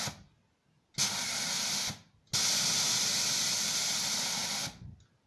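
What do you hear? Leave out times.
Compressed air blasting from an air blow gun fed by the compressor, in three loud hissing bursts.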